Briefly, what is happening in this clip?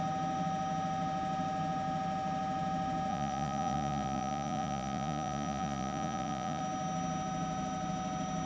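Steady machine hum: a low drone with several constant whining tones above it, without breaks or changes.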